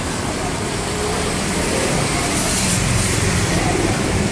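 Steady low background rumble of road traffic.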